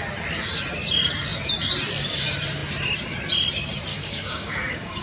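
Birds chirping: short, sharp, downward-sweeping chirps every half second to a second, thinning out toward the end, over a steady low rumble.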